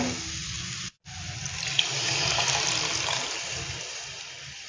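Tamarind water poured in a thin stream into a pan of thick masala, a steady trickling splash that starts about a second in and slowly fades toward the end.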